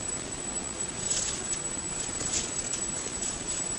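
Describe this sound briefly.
Beaver gnawing wood at a tree stump: scattered sharp, crunching clicks of teeth on wood, a few at a time, over a steady hiss.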